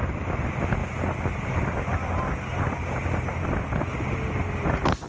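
Wind buffeting the microphone aboard a motorboat under way, over the low drone of the boat and the rush of its wake. About four and a half seconds in, the sound changes abruptly to sharper, louder wind gusts.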